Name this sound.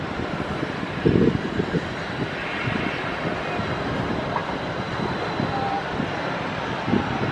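roller coaster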